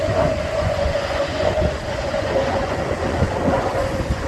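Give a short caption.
Jet engines of a United Airbus A320-232 (IAE V2500 turbofans) on approach overhead.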